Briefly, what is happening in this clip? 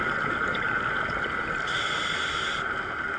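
Muffled underwater sound heard through a GoPro's waterproof housing.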